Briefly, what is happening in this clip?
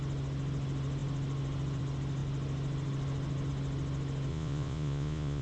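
Helicopter in flight, heard from on board: a steady, unchanging drone of rotors and turbine engine with a strong low hum.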